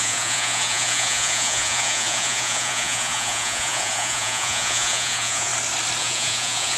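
Pond waterfall splashing steadily into the pond, with a faint steady low hum underneath.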